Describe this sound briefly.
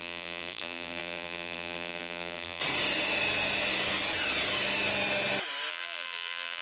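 Electric disc sander running with workpieces pressed against the spinning sanding disc, among them a wooden handle slab: a steady, loud rasping hiss in several cut-together stretches.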